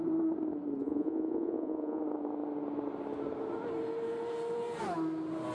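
Superbike road-racing motorcycles at full throttle. The high engine note holds steady, then drops sharply in pitch about four and a half seconds in as a bike passes close by, and drops again just before the end as a second bike passes.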